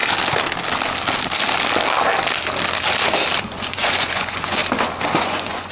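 Cardboard cereal box being opened and its plastic inner bag pulled apart, crinkling and crackling irregularly with a few sharp tearing rustles.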